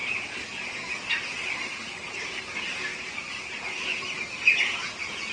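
A large flock of young broiler chicks peeping in a continuous high-pitched chatter, with a slightly louder flurry about four and a half seconds in. The chicks have just been fed and are settling to rest.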